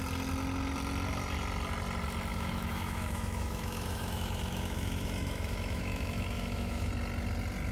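Vintage farm tractor engines running steadily at low parade speed, a continuous drone with a low rumble, as a Farmall tractor drives slowly past close by and a Ford tractor follows.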